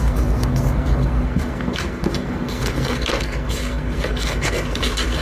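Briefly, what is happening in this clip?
Scissors cutting through paper: scattered snips with paper rustling between them.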